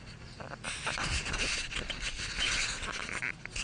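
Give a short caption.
Leafy bush branches brushing and scraping along the open side of a moving narrow-gauge train car.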